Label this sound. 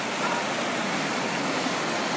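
ocean surf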